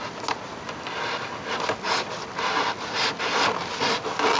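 Scissors blade scraping along the edge of a cardboard box, slicing through the adhesive security seal, with a click about half a second in and a louder scrape near the end.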